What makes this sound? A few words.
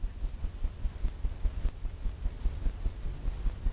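paintbrush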